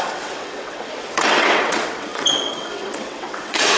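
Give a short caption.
Ball and rod men striking hard on an Ullrich tournament foosball table.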